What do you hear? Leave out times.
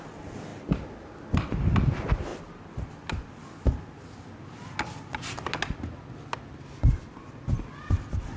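Scattered light knocks and taps, a few of them sharp clicks, at irregular intervals.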